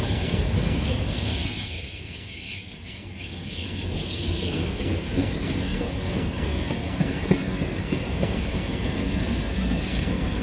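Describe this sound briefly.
A train rolling past on the BNSF Chicago Subdivision, a steady heavy low rumble of wheels on rail.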